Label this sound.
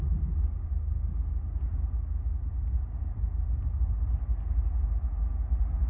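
diesel locomotive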